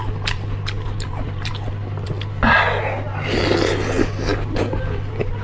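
Watermelon being chewed close to a lapel microphone: wet, crunchy chewing with many small smacking clicks. Two louder, breathier mouth sounds come in the middle.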